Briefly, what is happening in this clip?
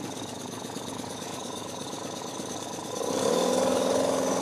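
Outboard motor pushing an inflatable PVC boat, running steadily.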